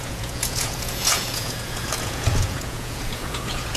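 Trading cards being handled and slid past each other by hand: faint scattered rustles and light clicks, the loudest about a second in, over a steady low electrical hum.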